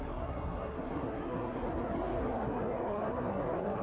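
Jet engines of a departing Airbus widebody airliner at takeoff thrust: a steady, dense jet roar heard from behind, growing louder about two seconds in as the aircraft lifts off.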